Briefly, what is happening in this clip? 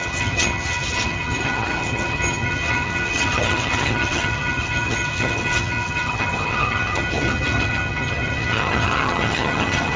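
Freight train of tank cars and covered hoppers rolling past, with a low rumble and steel wheels clacking over rail joints. A grade-crossing bell rings on and on above it.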